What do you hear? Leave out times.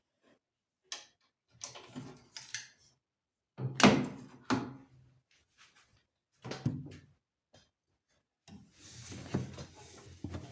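Clunks and clacks from handling an Electrolux top-loading washing machine as its drum hatch doors are opened.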